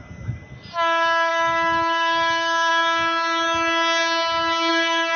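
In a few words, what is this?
train horn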